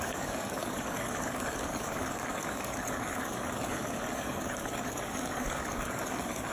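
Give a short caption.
A pot of pork caldereta stew boiling steadily on the stove, a constant bubbling hiss, with a couple of faint clicks.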